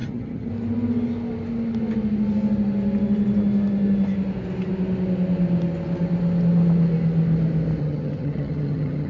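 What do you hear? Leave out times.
Airliner jet engine spooling down after shutdown, heard from inside the cabin, its whine falling slowly and steadily in pitch over a low hum.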